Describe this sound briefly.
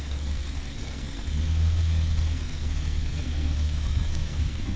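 Jeep engine running at low revs as it crawls up a steep dirt trail.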